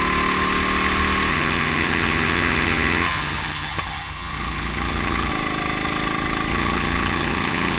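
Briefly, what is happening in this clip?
Go-kart engine heard from onboard under throttle.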